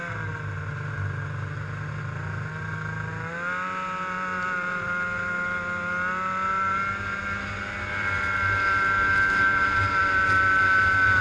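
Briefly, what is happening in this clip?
Snowmobile engine running under way, heard from the rider's seat.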